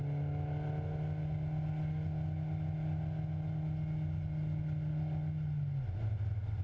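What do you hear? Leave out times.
Car engine running hard on a race track, heard from onboard over road and wind noise. Its pitch climbs slowly, falls away, holds steady.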